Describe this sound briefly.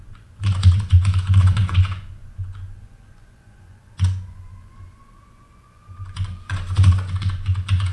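Computer keyboard typing in quick bursts of keystrokes.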